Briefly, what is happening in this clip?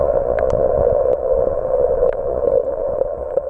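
River water heard through a camera held underwater: a steady, muffled rushing with scattered light clicks and knocks.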